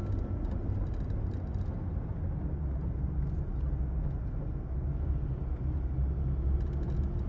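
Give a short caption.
Car cabin noise while driving: a steady low rumble of engine and tyres on the road, with a few faint clicks and rattles.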